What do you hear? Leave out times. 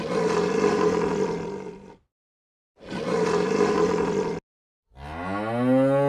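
African buffalo calling.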